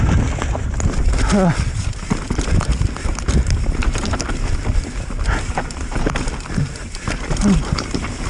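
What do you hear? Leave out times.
Whyte T-130C RS mountain bike descending a dirt trail at speed: a steady low rumble of knobbly tyres on dirt and wind, broken by frequent rattling clicks from the bike over bumps.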